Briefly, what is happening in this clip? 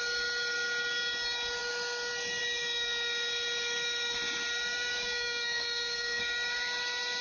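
Bergmann Tornado 12V handheld car vacuum cleaner running steadily, a constant motor whine over the hiss of rushing air, with occasional small ticks as it picks up dirt.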